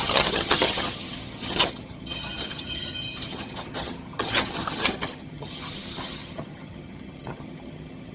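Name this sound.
handling noise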